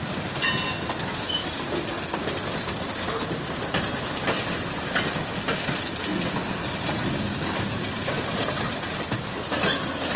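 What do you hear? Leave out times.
Freight cars, covered hoppers and tank cars, rolling past on steel wheels, clicking over rail joints.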